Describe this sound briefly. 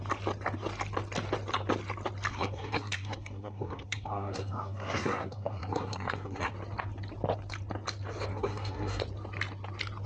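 Close-up chewing and biting sounds of a person eating chicken liver curry and rice with the hands, a dense run of short wet clicks and smacks, over a steady low hum.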